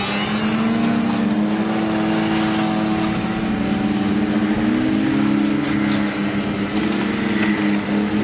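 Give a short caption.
Many snowmobile engines running as a long line of sleds rides slowly past. Several engine notes overlap, each rising and falling in pitch as the riders ease on and off the throttle.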